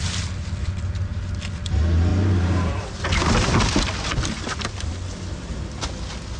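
Pickup truck engine running as it pulls a fallen log on a tow strap, rising in level about one and a half seconds in. Around three seconds in, the log and its branches drag and crash through dry leaves and brush.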